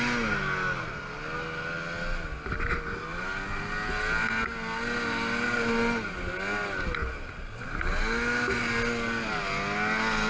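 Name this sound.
snowmobile engine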